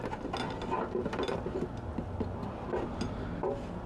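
A few irregular light knocks and clicks of kitchen utensils and containers being handled while the wine marinade is strained off the vegetables.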